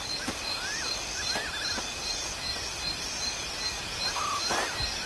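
Night-time bush ambience: a chorus of insects trilling in a steady, regular pulse about twice a second. A few short chirping calls sound over it.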